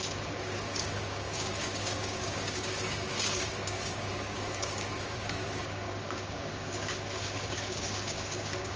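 Pot of water at a rolling boil under a steady low hum, with scattered light crackles as dry yuba sheets are broken and dropped into it.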